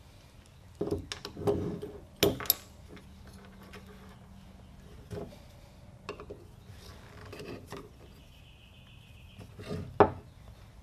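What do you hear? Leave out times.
Old cast-iron Stanley Bailey No. 4 hand plane being taken apart on a wooden workbench: a string of separate metal clinks and knocks as the body, lever cap, blade, chipbreaker and screws are handled and set down on the wood.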